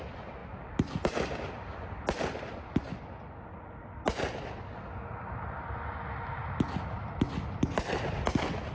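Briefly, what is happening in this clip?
Pyro Demon 500-gram repeater cake firing: a series of sharp bangs as its shots burst, unevenly spaced, with quicker runs of several reports.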